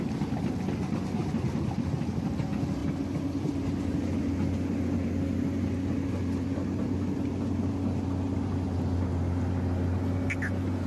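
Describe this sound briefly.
Komatsu PC210 hydraulic excavator's diesel engine running under load as the machine crawls on its tracks through deep mud.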